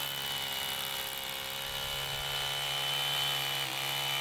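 DeWalt 20V cordless SDS rotary hammer drilling into a concrete block, its motor and hammer mechanism running at a steady pitch from the moment it starts. There is a brief wobble about three and a half seconds in.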